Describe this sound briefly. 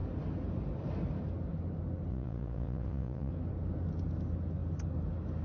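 Steady low drone of a car driving at highway speed, engine and road noise heard from inside the cabin.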